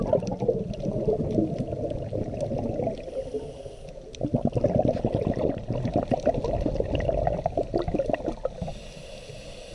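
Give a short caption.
A scuba diver breathing through a regulator underwater.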